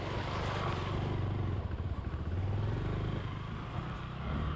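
Motorcycle engine running as the bike is ridden over a rough, stony track.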